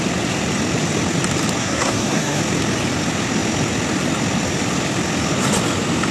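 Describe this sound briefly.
Steady, even background noise with a few faint short clicks scattered through it.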